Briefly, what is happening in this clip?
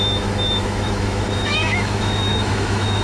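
Stray cat meowing.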